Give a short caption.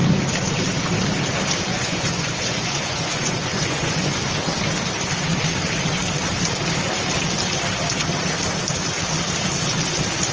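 Heavy rain pouring steadily onto pavement and puddled water, a continuous dense hiss of drops.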